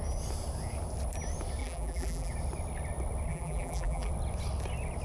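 Outdoor yard ambience: a low, fluctuating rumble of wind on the microphone, with a few short bird chirps and quick chirping ticks over a steady high-pitched hum.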